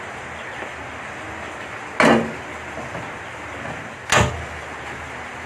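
A small aluminium saucepan is set down on a gas stove's burner grate with a metallic clank. About two seconds later comes a sharp click as the stove knob is turned and the burner lights. A steady hiss runs underneath, with a faint click near the start.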